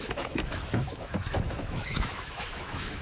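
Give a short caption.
Wind buffeting the microphone on a small open fishing boat at sea, with irregular knocks and bumps from handling and the hull.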